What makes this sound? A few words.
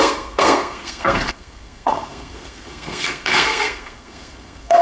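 taping knife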